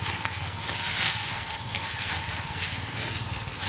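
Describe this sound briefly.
Rustling and crackling of groundnut (peanut) plants being pulled up from the soil by hand, in short irregular bursts, over a steady low rumble.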